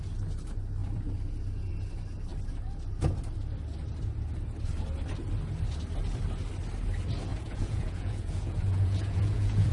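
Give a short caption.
A safari 4x4's engine running under load, heard as a steady low rumble from inside the cabin as it drives through a shallow river, with two sharp knocks from the vehicle's body.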